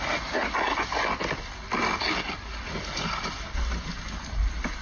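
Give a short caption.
Snow shovel dragged by a dog, scraping and crunching over snow in irregular strokes over a steady outdoor hiss.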